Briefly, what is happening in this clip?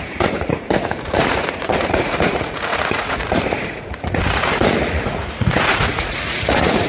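Aerial fireworks going off in a rapid, irregular series: sharp bangs of shells bursting, with crackling between them.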